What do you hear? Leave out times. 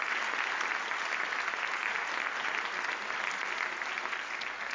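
Theatre audience applauding.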